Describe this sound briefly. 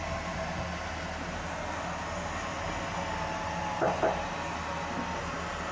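Steady low background hum.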